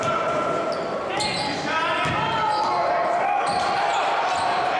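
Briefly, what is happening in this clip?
Basketball being dribbled on a hardwood court in a large, echoing gym, with players' and spectators' voices calling out over the game.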